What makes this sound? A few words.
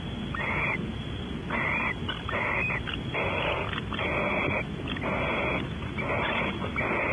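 barn owl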